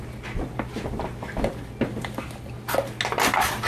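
Plaster-like mould mix being stirred by hand in a tub: faint scattered scrapes and taps, then louder rustling and scraping from about three seconds in.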